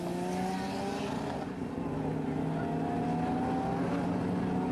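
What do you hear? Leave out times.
Two drag-racing cars launching hard off the line, one of them a Mitsubishi Lancer Evolution's turbocharged four-cylinder.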